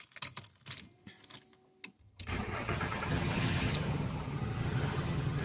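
1995 VW T4's ACU 2.0-litre four-cylinder petrol engine being started while still fairly cold: a few small clicks, then about two seconds in it cranks, catches and settles into a steady idle.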